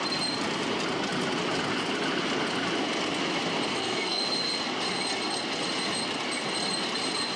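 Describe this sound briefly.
Ride-on miniature railway train running along its track, the wheels rolling steadily with a high squeal that comes and goes.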